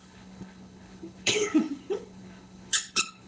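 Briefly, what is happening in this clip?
A green plush squeaky dog toy squeezed by hand, giving five short, sharp squeaks.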